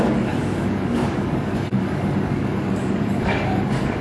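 Steady low mechanical rumble with a constant hum, and a single sharp click about halfway through.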